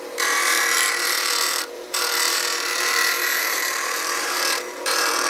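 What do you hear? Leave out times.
Delta bench grinder running with a steady hum while a scrub plane's radiused steel blade is ground against the wheel to re-grind its primary bevel: a grinding hiss in five passes with brief lifts between.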